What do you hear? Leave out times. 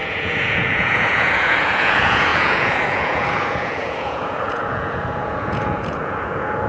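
Boeing 787-8 Dreamliner's twin jet engines at takeoff thrust during the takeoff roll.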